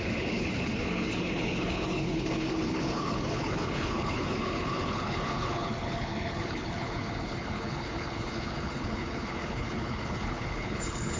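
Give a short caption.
NABI 40LFW hybrid-electric city bus pulling away from the stop and driving off.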